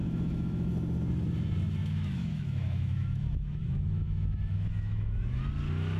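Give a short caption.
Formula Offroad hill-climb buggy's engine revving hard under full throttle as it climbs a sand slope.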